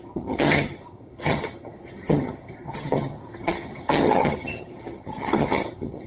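Utility knife cutting through packing tape and cardboard on a large shipping box: a series of short scraping rips and knocks, about one a second, loudest about half a second in and again about four seconds in.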